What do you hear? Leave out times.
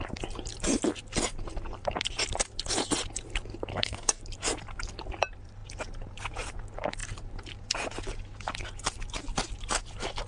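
Close-miked eating of pork tail: biting, chewing and pulling the sticky meat and skin off the bone, a dense run of short wet clicks.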